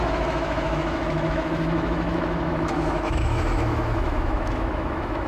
Berlin: Vermessungspunkt Maybachufer / Bürknerstraße - Klangvermessung Kreuzkölln ::: 28.01.2011 ::: 17:01